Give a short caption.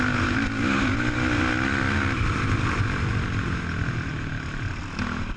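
Yamaha YFZ450X quad's single-cylinder four-stroke engine riding at trail speed, revving up and easing off again and again. It climbs to four louder, higher-revving pulls.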